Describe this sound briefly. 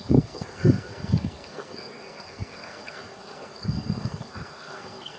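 An insect trills steadily at one high pitch, cricket-like, the whole time. Over it come low thuds and rustles at the microphone.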